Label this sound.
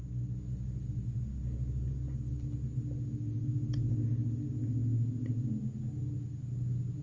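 hum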